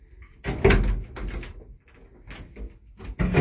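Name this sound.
elevator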